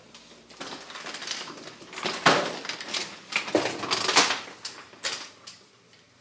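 A door being handled: a string of clicks and knocks, the loudest about two and a half seconds in and again around four seconds in.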